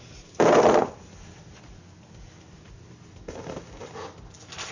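Crinkly snack packaging tossed into a cardboard box: a short loud crackling rustle about half a second in, then fainter rustles and light knocks near the end.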